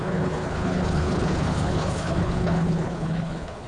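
An engine running nearby with a steady low hum, fading away near the end.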